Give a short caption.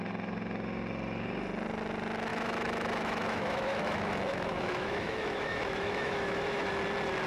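John Deere Super Farm pulling tractor's turbocharged diesel engine idling steadily at the line.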